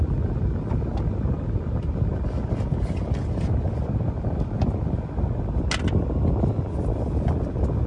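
Steady low rumble inside a stationary car's cabin, with light clicks and rustles of a small cardboard box and its packaging being handled, and one sharp click about five and a half seconds in.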